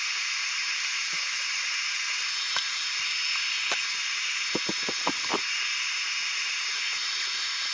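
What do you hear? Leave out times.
Steady hiss with a few scattered light clicks.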